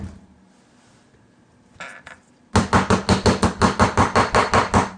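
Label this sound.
hammer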